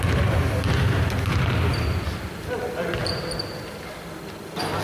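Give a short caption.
A basketball bouncing and being dribbled on a wooden court, with repeated sharp bounces through the whole stretch, among players' voices in a large arena.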